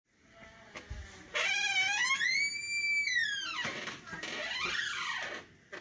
Door open Dave (1)
A door that needs its hinges oiled
creak, creaky, open, squeak, squeaky